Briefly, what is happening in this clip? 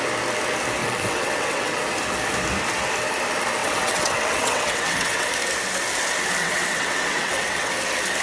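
Shark Professional Lift-Away upright vacuum running steadily as it sucks up dry dirt and fluff from a hard floor.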